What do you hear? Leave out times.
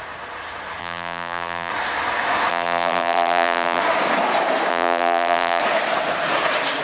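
Adelaide suburban diesel railcar passing close by.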